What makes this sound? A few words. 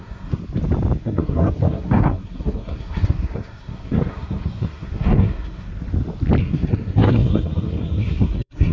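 wind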